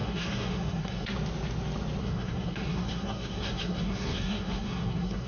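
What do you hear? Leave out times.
Tamanduas (lesser anteaters) rummaging in fabric pet beds and on the floor.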